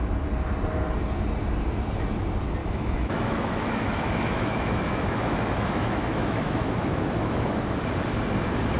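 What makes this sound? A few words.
jet engine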